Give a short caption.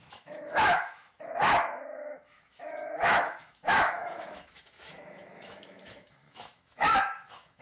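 Two small house dogs, a toy poodle–Pomeranian mix and a Chihuahua, excitedly greeting someone at the door: sharp barks in pairs, about eight in all.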